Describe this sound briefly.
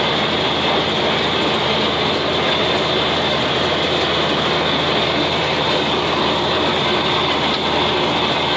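John Deere 4020 tractor's six-cylinder engine running steadily under load, heard from the operator's seat. It is pulling a rotary cutter (brush hog), whose blades and drive add a steady mechanical noise.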